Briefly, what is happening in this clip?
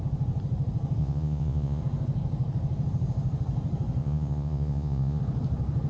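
Traffic at a busy city intersection: a steady low rumble of engines running and passing.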